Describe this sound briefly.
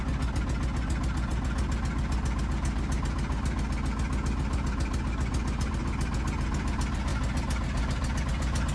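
Engine of a small wooden fishing boat running steadily while under way, with a fast, even beat.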